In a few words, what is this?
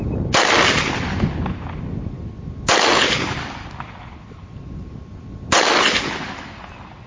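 pistol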